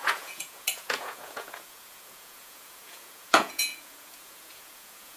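Hard kitchenware clinking: a few light knocks, then one sharp ringing clink about three and a half seconds in.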